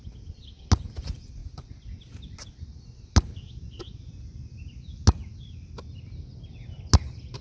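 Soccer ball tossed against a concrete curb and caught as it bounces back, again and again: four sharp smacks about two seconds apart, with fainter taps between them, over a low steady rumble.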